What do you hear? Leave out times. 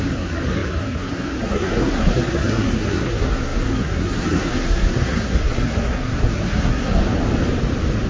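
Big waves crashing onto the shore.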